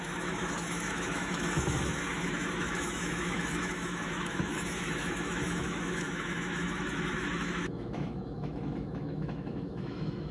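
Chicken pieces simmering in an orange-juice-based sauce in a skillet, a steady sizzling and bubbling. It drops to a quieter simmer about seven and a half seconds in and fades out near the end.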